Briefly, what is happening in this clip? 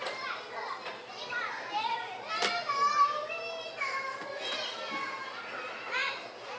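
Children playing, their high voices calling and chattering over one another throughout.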